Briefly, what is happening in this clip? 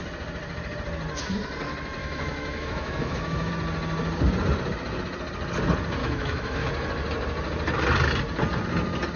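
2024 Autocar McNeilus ZR automated side-loader garbage truck working its arm: the engine runs and rises under load while the hydraulics whine, as the arm lifts, dumps and sets down wheeled garbage carts. Several sharp knocks and bangs come from the carts and the arm.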